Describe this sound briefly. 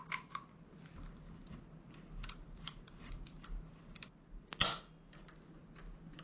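Scattered light clicks and rattles of a bicycle rear derailleur, chain and multi-tool being handled while the derailleur is fitted to its hanger.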